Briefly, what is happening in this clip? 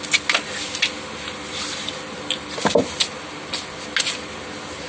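Kitten playing with a shoelace on a tiled floor: scattered light taps and scuffs of paws and lace.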